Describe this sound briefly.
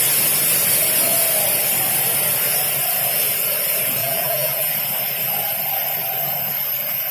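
A steady hiss, strongest in the high range, with faint voices underneath.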